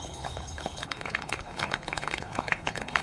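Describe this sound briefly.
Scattered hand clapping from a loose crowd of people outdoors, over a steady low hum.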